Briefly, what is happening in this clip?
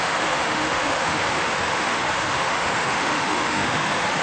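Kasinski Comet GTR motorcycle's V-twin engine running at fairly steady revs on the move, heard from the rider's seat. It is nearly buried under a loud, steady rush of wind and road noise inside a road tunnel.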